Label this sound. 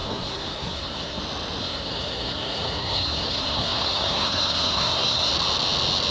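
insects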